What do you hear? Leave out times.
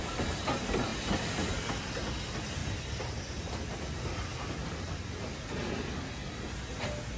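Steam locomotive No. 224 rolling slowly past at close range, with a steady hiss of steam and its wheels clicking and clanking over the rail joints.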